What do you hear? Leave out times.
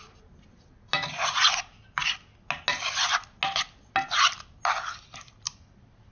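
A spoon scraping and clicking against caramelized apple pieces and a metal tart tin as the sticky fruit is moved and packed in.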